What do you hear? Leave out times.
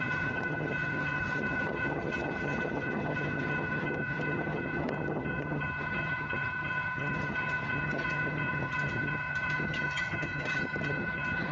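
Freight train cars (tank cars, flatcars and covered hoppers) rolling past close by, with a steady rumble of wheels on rail. A steady high whine of several tones runs over it.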